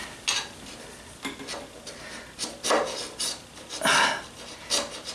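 Hand filing with a bastard file on the VW engine case around the oil pump opening: short rasping strokes at an uneven pace, about nine in all, with the file pressed hard by the thumb to take the case surface down.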